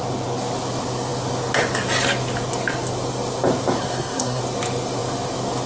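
A few faint clinks of a steel ladle against a stainless steel pot and a porcelain bowl, with soft wet sounds of thick bulgur soup being ladled and poured, over a steady low hum.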